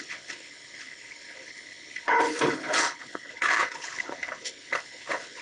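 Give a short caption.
Metal spoon clinking and clattering against an aluminium roasting pan, with lighter handling taps.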